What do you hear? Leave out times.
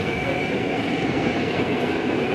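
Freight cars of a mixed freight train rolling past close by.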